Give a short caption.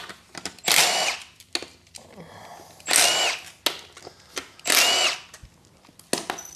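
A cordless power tool spins out the bolts holding a CVT transmission's oil pump. It makes about eight short whirring bursts, each a brief whine that rises and falls, with light clicks between them.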